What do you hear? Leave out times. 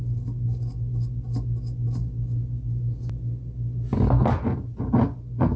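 Paintbrush dabbing and scrubbing paint onto a small carved lure: faint scratchy taps over a steady low hum.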